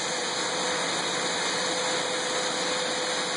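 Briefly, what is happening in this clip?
Underground mining machinery running.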